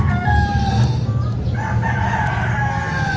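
Rooster crowing: two long crows one after the other, the second trailing off downward at the end.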